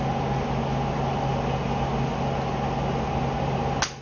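Steady mechanical room hum, like an air conditioner or fan running, with a single sharp click about three and a half seconds in, after which the hum drops away briefly.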